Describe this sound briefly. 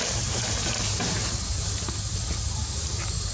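Outdoor forest ambience: a steady high-pitched insect drone.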